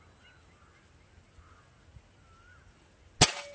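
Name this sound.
air rifle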